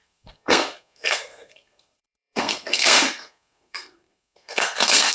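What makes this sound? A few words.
banana leaves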